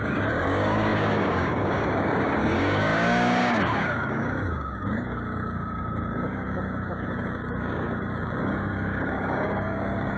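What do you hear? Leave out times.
Can-Am XMR 650 ATV's V-twin engine revving up and down while driving through snow.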